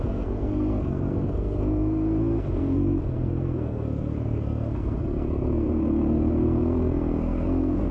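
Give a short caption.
Dirt bike engine on a trail ride.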